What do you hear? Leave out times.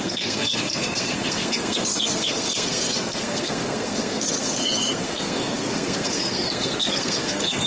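Weaver birds chattering.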